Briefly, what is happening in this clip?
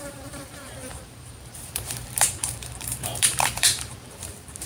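Scattered sharp crackles and rustles of dry leaves and dirt as a baby monkey squirms on the ground.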